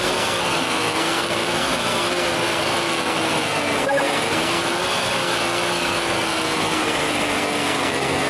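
Electric RC car's motor whine, a steady pitched drone that dips and rises slowly with the throttle, over rough gravel road noise. A short blip sounds about halfway through.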